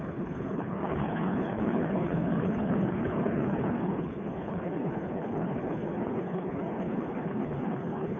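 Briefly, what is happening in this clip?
Paramotor's two-stroke engine and propeller running steadily in flight, with a few steady tones in the drone.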